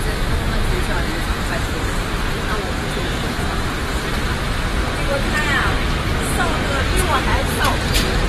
in the Large collection of residential areas, traffic sound, Several women are chatting, Binaural recordings, Sony PCM D100+ Soundman OKM II